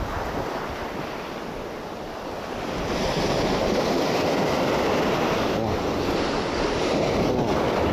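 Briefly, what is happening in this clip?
Waves breaking on a beach.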